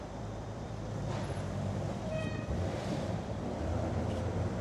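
Bentley Continental GT's engine running at low speed as the car pulls away, a low hum that grows louder after about a second. A brief high toot sounds about two and a half seconds in.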